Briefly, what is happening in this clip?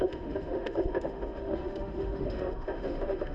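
Boat engine heard underwater: a steady drone, with scattered short clicks.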